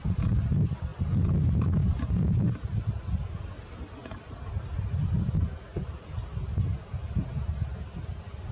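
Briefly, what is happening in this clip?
Wind buffeting the camera microphone.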